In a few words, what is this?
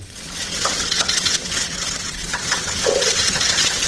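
room tone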